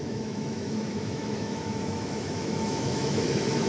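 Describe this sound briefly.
Koleje Dolnośląskie electric multiple unit pulling out of the station and running past close by: a steady electric whine over the rumble of wheels on the rails.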